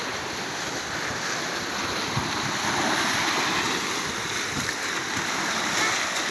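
Sea surf breaking and washing over rock boulders along the shore, a steady rush of water.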